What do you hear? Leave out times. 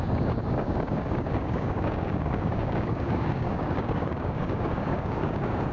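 Keeway K-Light 202 V-twin motorcycle engine running on the move, under heavy wind rush on the microphone.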